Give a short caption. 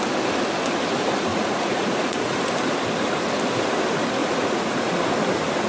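Steady rushing of river water.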